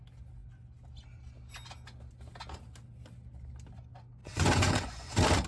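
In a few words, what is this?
impact wrench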